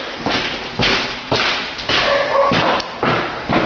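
Footsteps on bare wooden floor and stairs, about two steps a second, as a person walks through to climb a wooden staircase.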